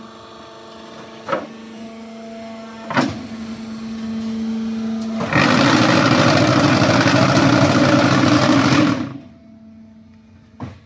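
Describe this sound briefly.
QT4-18 hydraulic concrete hollow block machine running through an automatic production cycle: a steady hum from the hydraulic pump motor throughout.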